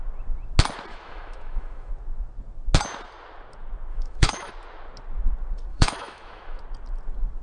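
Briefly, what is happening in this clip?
A .22 rimfire pistol, a Ruger SR-22, fired in slow single shots.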